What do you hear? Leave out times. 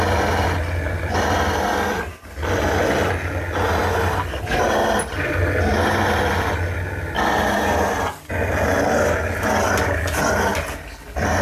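Dog play-growling in a tug-of-war over a rope toy.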